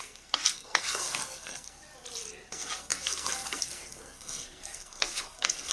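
A ladle stirring and scraping chicken masala around a pressure cooker pot, in irregular scrapes and knocks, over a light sizzle of the masala frying in oil.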